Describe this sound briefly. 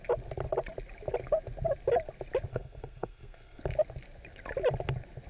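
Muffled underwater water noise picked up by a GoPro in its waterproof housing: irregular sloshing and bubbling with many short knocks as the camera moves through the water.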